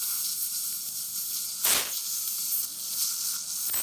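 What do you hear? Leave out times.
Dental surgical suction tip hissing and slurping blood and fluid from the surgical site.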